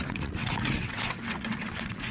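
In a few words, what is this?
footsteps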